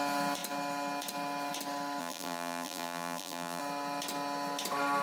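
Pneumatic brad nailer firing nails into the wooden edge banding of a tabletop, about nine sharp shots a little over half a second apart.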